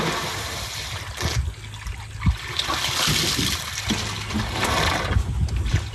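African elephant working its trunk in a shallow pool, splashing and slurping water in several bursts of about a second each. A single sharp knock about two seconds in is the loudest sound.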